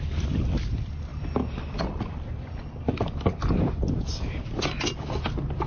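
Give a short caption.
Wind buffeting an action camera's microphone over the slosh of water against a kayak hull. Scattered clicks, knocks and rattles run through it as a fish and gear are handled on the deck.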